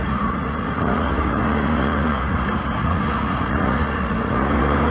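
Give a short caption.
ATV engine running and being throttled on and off, its pitch rising and falling several times.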